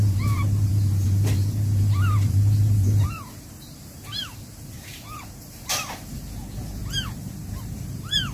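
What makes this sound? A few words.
kitten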